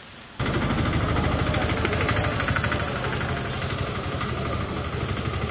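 An engine running steadily, a low hum under a loud even hiss, which comes in suddenly about half a second in.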